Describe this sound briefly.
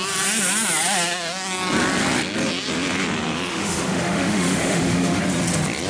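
Several motocross bikes revving hard through a dirt-track corner. Their overlapping engine notes rise and fall as riders pass one after another.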